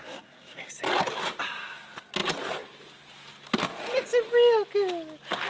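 Shovel scraping and chopping through wet concrete mix in a wheelbarrow, a stroke every second or so. Near the end a woman's voice hums a few falling notes.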